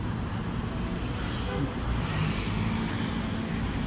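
Busy city road traffic: cars and buses passing below, with steady engine hum and tyre noise. One vehicle swells louder as it goes by a little past the middle.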